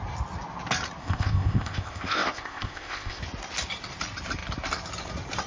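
Irregular knocks and clatter from a loosely bolted homemade remote-control mower frame rolling over bumpy lawn on its electric wheelchair drive motors and mobility-scooter casters, over a low rumble.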